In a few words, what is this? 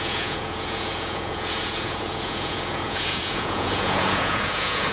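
steam locomotive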